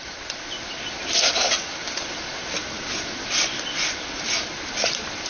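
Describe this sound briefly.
Kitchen knife cutting through a duck gizzard and striking a round wooden chopping block: irregular sharp taps and knocks, some in quick runs of several strokes.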